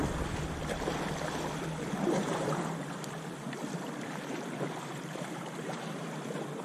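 Small sea waves lapping and washing over pebbles and rocks at the shoreline, with wind rumbling on the microphone that dies away about one and a half seconds in.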